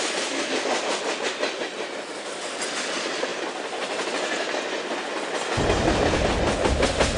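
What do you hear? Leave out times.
Freight train cars rolling past, with a steady clickety-clack of steel wheels over the rail joints.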